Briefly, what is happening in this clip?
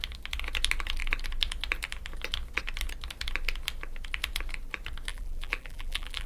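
Continuous typing on a Polaris gasket-mount keyboard with a polycarbonate plate, lubed Gateron Ink V2 black linear switches and GMK keycaps: an unbroken stream of keystrokes with a soft bottom-out and a deeper sound.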